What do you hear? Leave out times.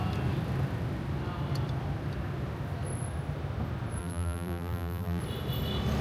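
Steady rumble of road traffic passing an open-fronted shop.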